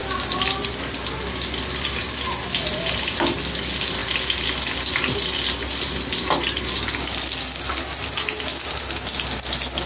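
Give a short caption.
Eggplant slices frying in shallow oil in a pan: a steady sizzle and crackle.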